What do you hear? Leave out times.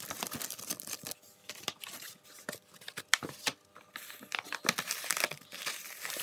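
Clear plastic bag packaging crinkling and tearing as it is pulled open by hand, in irregular bursts with short pauses.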